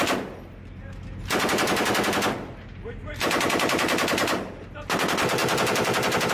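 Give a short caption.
Belt-fed machine guns firing in repeated bursts of automatic fire, about a dozen in all.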